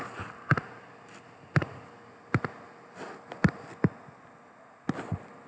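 Pen stylus tapping and scratching on a tablet or screen while handwriting: a series of sharp, irregularly spaced taps, roughly two a second, with soft scratching between them.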